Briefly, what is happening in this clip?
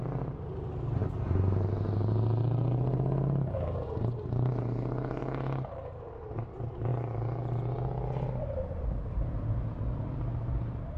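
Heavy diesel lorries driving past one after another, their engines pulling up through the gears in repeated rising runs with drops between shifts.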